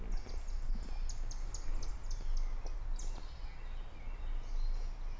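Birds chirping: a rapid run of short high chirps about half a second in, then one falling high call, over a steady low rumble of outdoor background noise.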